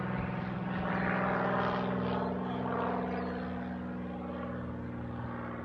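A Swift light aircraft's piston engine and propeller pass overhead in a low flyby. The sound peaks about a second in, then fades steadily as the plane moves away.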